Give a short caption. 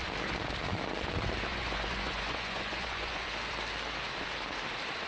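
Steady rain falling, a continuous hiss of drops.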